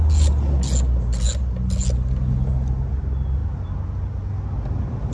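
Hand socket ratchet clicking in a run of sharp clicks as it turns an engine-bay bolt, stopping about one and a half seconds in and starting again near the end. A low, steady engine rumble from a motor vehicle runs underneath.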